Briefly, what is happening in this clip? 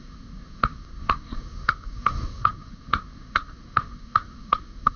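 Fingernails being bitten and chewed between the teeth.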